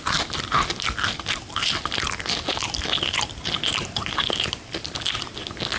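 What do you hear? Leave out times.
Close-up eating sounds of mango slices being bitten and chewed: wet, crisp crunching with many quick clicks.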